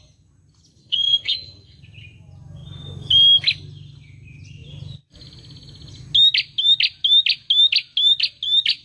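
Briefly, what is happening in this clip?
A caged prenjak, a small rufous-headed songbird, calling with sharp, high, repeated notes.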